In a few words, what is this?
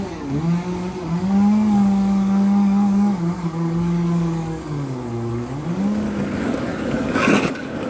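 truck engine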